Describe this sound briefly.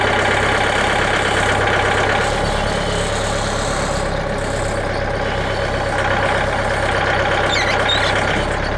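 Mahindra compact diesel tractor engine running as its front-loader pallet forks push a heavy maple log up wooden ramps onto a sawmill. The engine note stays steady.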